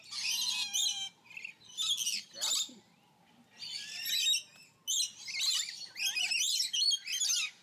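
Lorikeets screeching and chattering close by in harsh, loud bursts of overlapping calls, with a short lull about three seconds in.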